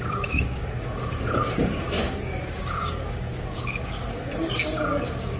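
Light clinks and taps of a tiny metal spoon against small steel cups as chopped vegetables are scooped into a miniature clay pot. Behind them a bird chirps, one short call repeated about once a second.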